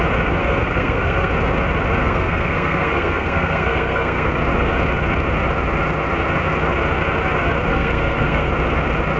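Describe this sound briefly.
Volvo B7RLE bus heard from the rear of the saloon: the engine cooling fan gives a loud, steady rush with a steady whine running through it, and the diesel engine runs beneath.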